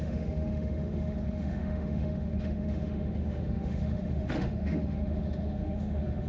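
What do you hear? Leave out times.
SMRT C151 train's traction motors whining as it brakes into a station.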